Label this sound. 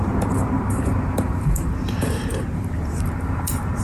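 tweezers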